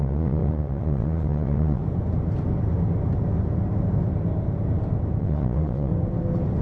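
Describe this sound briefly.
Hino QKG-LV234N3 city bus running, heard inside the cabin.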